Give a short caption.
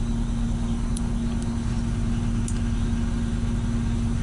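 A steady low machine hum with rumble underneath, with a few faint, sharp clicks now and then from a lock pick working the spring-loaded wafers of a brass Illinois Duo mortise cylinder.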